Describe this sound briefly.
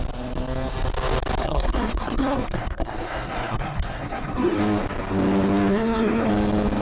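Rotax 125 single-cylinder two-stroke kart engine heard onboard, rising in pitch on three long pulls along the straights. The pitch drops away between the pulls as the throttle comes off for the corners.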